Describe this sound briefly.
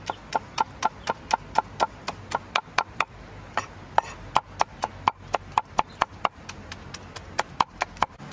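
Cleaver chopping garlic cloves on a thick round wooden chopping board.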